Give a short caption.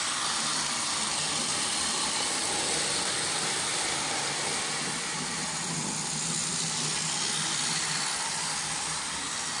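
Battery-powered toy trains running on plastic track: a steady whir of their small electric motors and gears with the clatter of wheels on the track, swelling and fading slightly as they circle.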